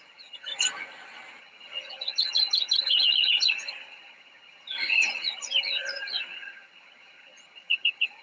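Songbird singing: two phrases of quick, high repeated notes, one about one and a half seconds in and one about four and a half seconds in, then a few short chirps near the end.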